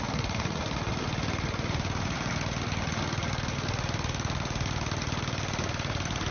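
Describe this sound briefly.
A Ferguson 35 petrol/TVO tractor and the McCormick baler's own small petrol engine running together, a steady, loud engine drone as the baler picks up and works straw.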